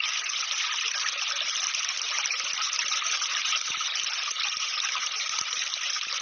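Steady, even hiss like running water, with faint scattered clicks.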